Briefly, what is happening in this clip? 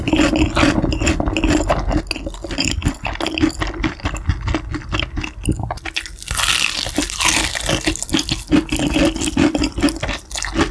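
Close-miked chewing of crispy fried chicken: a steady run of crackly crunches and mouth sounds.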